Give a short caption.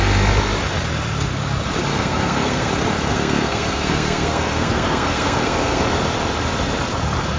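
Motorcycle engine running on the move, its pitch rising and falling with the throttle.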